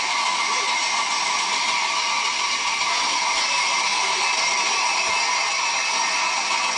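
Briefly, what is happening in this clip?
Large vertical band saw running steadily, its blade cutting through a wooden slab as it is fed across the table. Continuous machine noise with a constant high tone and no pauses.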